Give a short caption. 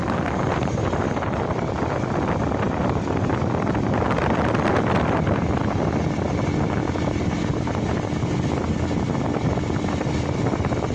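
Heavy wind rushing over the microphone of a moving vehicle, with the vehicle's engine running steadily underneath.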